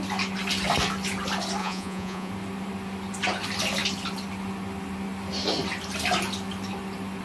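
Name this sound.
water tap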